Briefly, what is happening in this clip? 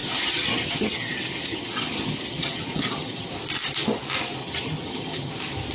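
Onions and mixed vegetables sizzling in a metal kadai, with scrapes and clinks of a steel spatula against the pan as they are stirred.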